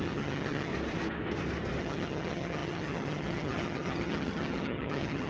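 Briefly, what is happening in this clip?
Ilyushin Il-14T's left Shvetsov ASh-82T fourteen-cylinder radial piston engine running steadily, heard from inside the aircraft's cabin.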